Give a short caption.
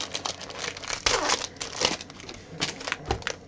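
Plastic and foil wrapping on trading card boxes and packs crinkling and tearing as they are handled and opened, in irregular bursts.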